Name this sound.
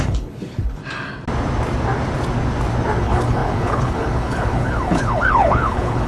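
siren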